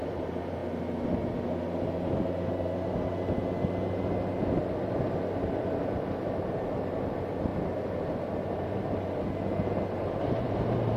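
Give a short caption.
Motorcycle engine running at a steady road speed, with wind and road noise, heard from on the bike.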